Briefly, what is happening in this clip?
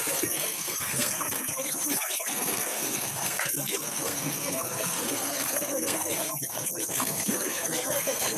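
Steady rushing of water, an even noise that does not change, with a thin constant high tone above it.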